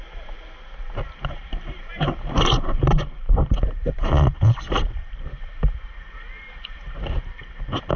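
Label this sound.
water splashing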